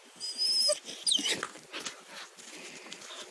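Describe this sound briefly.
Blue nose pit bull puppy whining.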